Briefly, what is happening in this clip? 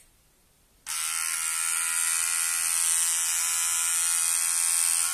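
Silvercrest hair and beard trimmer's 5-watt electric motor, running with its pop-up precision trimmer blade extended.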